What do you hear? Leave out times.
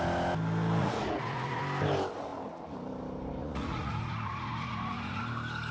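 Dodge Challenger SRT8 392's 6.4-litre HEMI V8 revving hard with tires squealing through a burnout and drifts.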